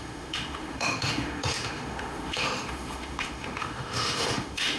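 Metal cutlery clinking and scraping against ceramic plates and bowls while eating, in about eight scattered sharp clinks.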